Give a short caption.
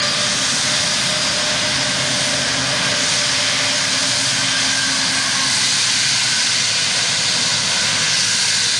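Airbus A330 airliner's jet engines running steadily as it taxis close by: a loud, even rush of jet noise with faint high whining tones over it.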